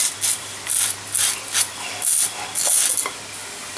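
Merkur Progress adjustable double-edge safety razor, on its top setting of five, scraping through two days' stubble on the cheek with the grain on the first pass. It makes about eight short scrapes, roughly two a second.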